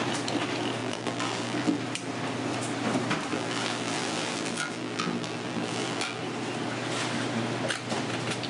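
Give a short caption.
Large metal cans of pickled sliced jalapeños being handled, drained and emptied into a plastic bin: liquid pouring and splashing, with metal clatter and knocks over a steady machine hum.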